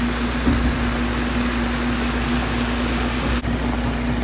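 Steady hiss of food cooking on a stovetop, with a low steady hum beneath it.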